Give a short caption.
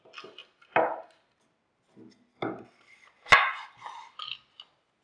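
Wooden jigsaw guide and a plywood piece knocking and sliding on a wooden tabletop as they are handled: a scattered run of light wooden knocks and clatters.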